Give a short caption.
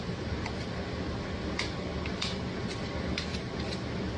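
Scattered light clicks and taps of a utensil scraping thick, freshly blended sunflower seed butter out of a blender container into a plastic funnel on a glass jar.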